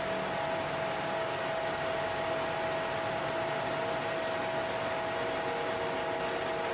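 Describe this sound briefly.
Server cooling fans running steadily: an even rushing hum with a constant whine.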